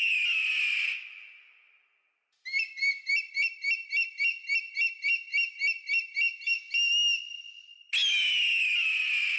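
Eagle calls: a loud, high scream that falls in pitch and fades slowly, then a rapid series of high piping chirps, about four a second, ending on a held note, then another falling scream about seven and a half seconds in.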